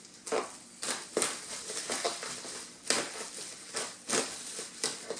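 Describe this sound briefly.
Plastic bag and bubble wrap crinkling and rustling as they are pulled open by hand, in irregular crackles.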